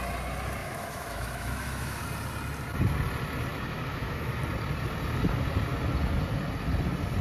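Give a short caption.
Farm tractor's diesel engine working a front-end loader, revving up and down as the bucket digs into and lifts gravel.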